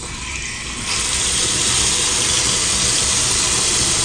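Bathroom sink tap turned on, water running steadily into the basin. The flow builds over the first second, then holds.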